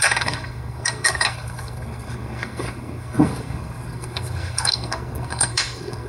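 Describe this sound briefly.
Small steel bolts and washers clinking against an aluminium transmission case as they are set into their holes by hand: scattered light metallic clicks in small clusters, over a faint steady low hum.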